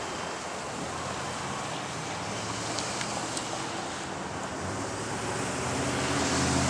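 Street traffic: cars and trucks driving past, with one vehicle's engine growing louder about five and a half seconds in and easing off near the end.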